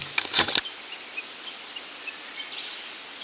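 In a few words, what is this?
outdoor ambience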